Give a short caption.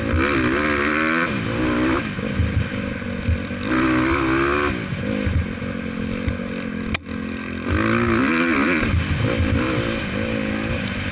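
Honda CRF150R dirt bike's four-stroke single-cylinder engine revving in repeated surges, its pitch climbing under throttle and dropping back between. Short knocks and rattles of the bike running over rough dirt track come through underneath.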